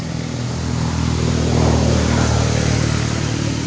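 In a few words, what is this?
engine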